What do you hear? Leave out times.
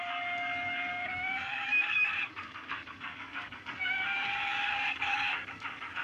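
Sound decoder in a Bachmann GWR 64XX pannier tank model playing steam locomotive exhaust chuffs through a small flat speaker as the engine runs.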